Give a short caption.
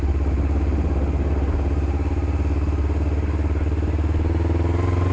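Kawasaki Ninja 300's parallel-twin engine running at low revs.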